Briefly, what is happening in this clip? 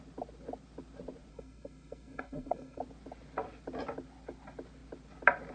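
Light, irregular clicks and taps of hands handling a wooden cutting board and pieces of cooked lobster shell, over a faint steady hum.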